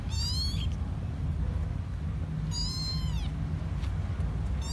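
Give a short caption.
Young kittens mewing.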